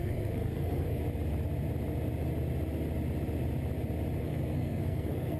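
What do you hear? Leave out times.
Piston engine and propeller of a light single-engine aircraft in cruise flight, running loud and steady with no change in pitch, as heard inside the cockpit.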